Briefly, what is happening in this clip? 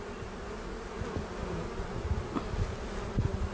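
Honeybees buzzing around their hive entrances: a steady hum of many bees flying in and out.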